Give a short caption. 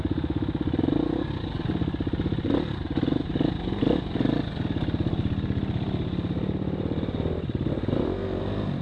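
Off-road dirt bike engine running under the rider, the revs rising and falling with the throttle, with repeated knocks and clatter as the bike rides over rocks and roots.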